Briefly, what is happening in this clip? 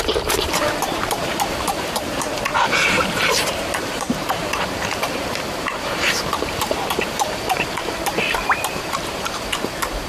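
Chewing and lip-smacking close to the microphone while eating roasted duck.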